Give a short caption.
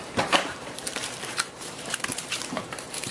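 Foil-wrapped trading-card packs and their cardboard box being handled, crinkling and crackling with irregular sharp clicks and light taps.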